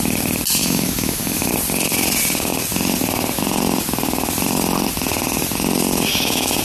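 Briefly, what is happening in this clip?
Burmese cat purring steadily and quietly while being held and stroked, a sign of contentment.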